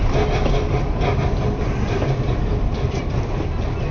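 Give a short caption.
Steam-hauled train carriage rolling along the track, heard from on board: a steady rumble with wheels clicking and rattling over the rails.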